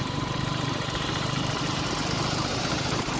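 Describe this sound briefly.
Motorcycle engine running at a low, steady throttle while riding, held back because the tank is nearly out of petrol.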